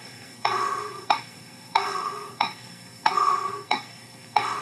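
Metronome ticking steadily at 92 beats per minute, sharp clicks about two-thirds of a second apart. A fainter sound follows every other click.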